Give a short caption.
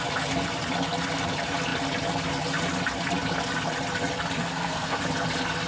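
Water gushing steadily into an overhead water tank as it fills from a pump.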